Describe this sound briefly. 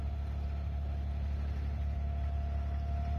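A tour boat's engine running steadily, heard from on board.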